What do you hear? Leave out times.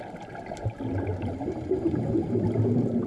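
Scuba regulator bubbles from a diver's exhalations, heard underwater.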